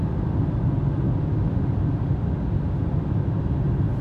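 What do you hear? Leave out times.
Steady road and engine noise heard inside a car's cabin while cruising at highway speed: an even low noise of tyres on asphalt with the engine underneath.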